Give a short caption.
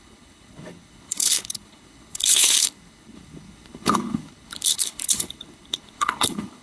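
Crinkly, crunchy handling noises as hands work plastic slime containers and toys over a glass tray of glittery slime: a string of short crisp rustles and clicks.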